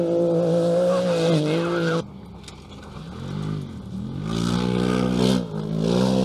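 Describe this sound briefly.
Side-by-side UTV race car engines running hard at high revs, held near steady.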